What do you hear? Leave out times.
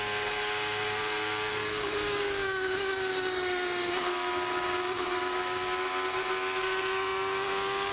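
Formula 1000 race car's 1000cc motorcycle engine at racing revs, heard onboard.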